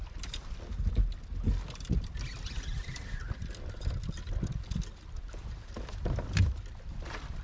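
Wind buffeting the microphone in uneven gusts, with water lapping against a kayak hull and scattered short knocks and clicks.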